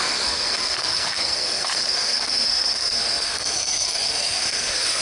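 A steady, high-pitched trill of insects chirring in the vegetation, with a few light footsteps on grass and dirt.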